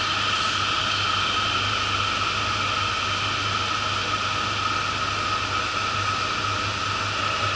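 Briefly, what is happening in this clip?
Steady hum and hiss inside a standing Yurikamome rubber-tyred automated train, its onboard equipment and ventilation running.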